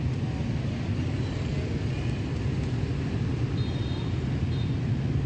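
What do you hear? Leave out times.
Steady city street traffic: a continuous rumble of passing motorbikes, scooters and cars.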